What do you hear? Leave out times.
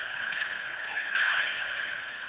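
Inline hockey play on a rink floor: a steady hiss of skate wheels and arena noise, broken by several sharp knocks of sticks and puck.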